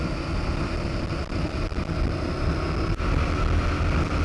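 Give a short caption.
Motorcycle riding at speed, heard from the rider's seat: a steady engine rumble mixed with heavy wind and road noise.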